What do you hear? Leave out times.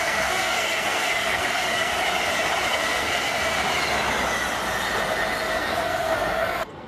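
Train noise throughout.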